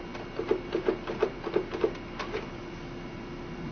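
A door that sticks being rattled and worked open: a quick, irregular run of clicks and knocks lasting about two and a half seconds, then stopping.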